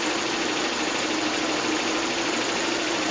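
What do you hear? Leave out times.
Bell & Howell 122 LR 8mm film projector running at its highest speed: a steady mechanical whirr and rattle of its motor, fan and film transport.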